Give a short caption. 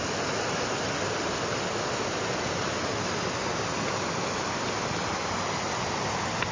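Fast-flowing stream rushing over rocks, a steady even wash of water noise.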